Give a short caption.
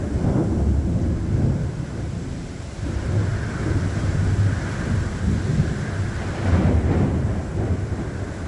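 Severe thunderstorm.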